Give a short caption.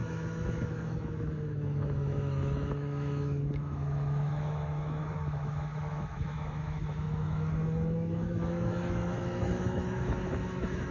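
Snowmobile engine running steadily under way, heard from the rider's seat.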